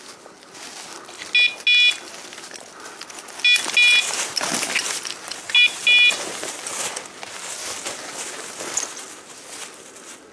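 A hunting dog's beeper collar sounding three double beeps, about two seconds apart, each pair a short tone then a longer one. Underneath, steady rustling and crackling of feet moving through dry leaves and brush.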